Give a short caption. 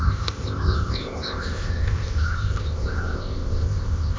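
Crows cawing over and over, with smaller birds chirping higher up.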